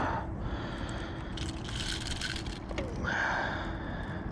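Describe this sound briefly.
Handling noise while a lure's hook is worked out of a bass's mouth by hand.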